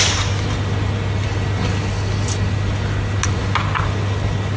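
Fingers pressing and squishing thick white slime topped with a crunchy granular layer: a soft squish right at the start, then a few sharp crackles and pops about three and a half to four seconds in, over a steady low hum.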